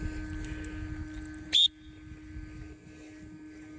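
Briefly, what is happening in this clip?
Outdoor sound of a rugby passing drill on a grass pitch.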